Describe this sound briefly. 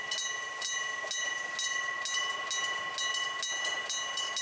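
Electric-bell level-crossing alarm (the old Showa-era bell type) ringing continuously with rapid, even hammer strokes on its gong: the warning that a train is approaching.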